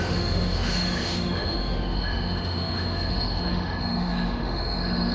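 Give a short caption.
GO Transit bilevel coaches and an MP40PH diesel locomotive moving past, the wheels squealing in a high thin tone over a steady rumble of wheels on rails and a low engine hum.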